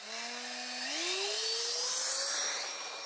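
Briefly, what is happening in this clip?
Electric motor of a radio-controlled foam-board plane whining as it throttles up.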